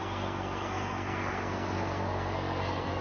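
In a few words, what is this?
jet engine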